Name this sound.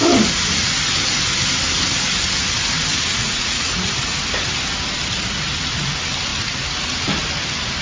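model train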